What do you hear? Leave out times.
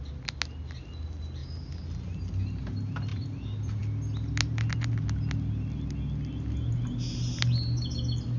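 Gray squirrel gnawing dried corn kernels: irregular sharp crunching clicks.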